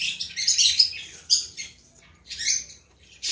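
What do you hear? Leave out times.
Birds chirping in repeated clusters of short, high chirps, with brief pauses between the clusters.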